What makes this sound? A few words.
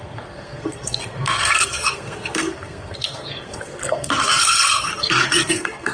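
cutlery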